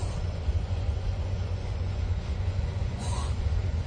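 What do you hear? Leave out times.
Low, steady rumble of a distant approaching diesel train.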